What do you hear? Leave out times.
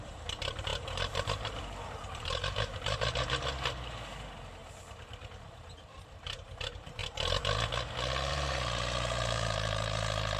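Belarus MTZ-50 tractor's diesel engine working hard to pull a heavily loaded sugarcane trailer through mud, with irregular knocking and rattling.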